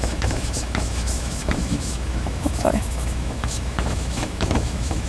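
Chalk writing on a blackboard: a faint, irregular series of short taps and scratches as letters are written.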